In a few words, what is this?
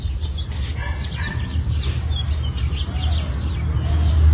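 puppy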